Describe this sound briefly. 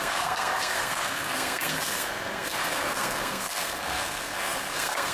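Hands mixing and kneading wet naan dough in a glass bowl: a steady rustle of the dough with a few light knocks against the bowl.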